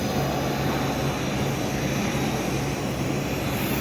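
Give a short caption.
TIG welding arc burning steadily on a 2-inch steel pipe joint, a continuous even hiss over a steady low hum.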